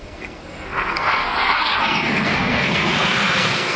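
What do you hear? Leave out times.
Fixed-wing aircraft flying past overhead.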